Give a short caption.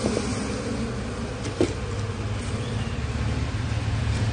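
Honeybees humming steadily from an opened wooden hive box full of comb.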